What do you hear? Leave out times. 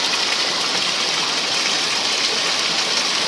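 Steady rushing of flowing water over rocks.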